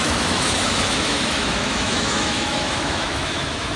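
Jet noise from a Boeing 777's twin turbofan engines as the airliner flies low on final approach, a steady rushing sound that slowly fades as it passes.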